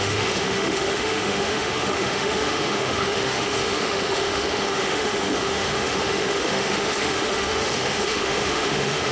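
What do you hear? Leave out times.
Steady hum and bubbling of a curry boiling in a kadai on a gas stove.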